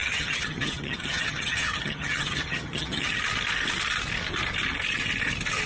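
Bicycle rattling steadily as it rides over a rough city street, over a low rumble of road and passing air.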